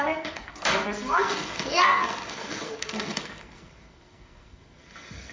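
A child's high voice for the first three seconds or so, sliding up and down in pitch without clear words, then near quiet with a faint brief hiss.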